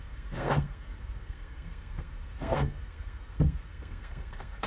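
Box cutter slitting the plastic shrink wrap on a sealed trading-card box: two short scraping strokes, followed by a knock and a few light clicks as the box is handled.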